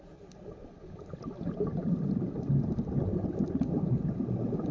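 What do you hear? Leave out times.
Scuba breathing on a regulator underwater.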